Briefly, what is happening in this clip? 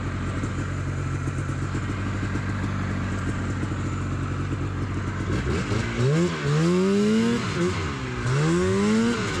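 Yamaha Phazer snowmobile engine idling steadily.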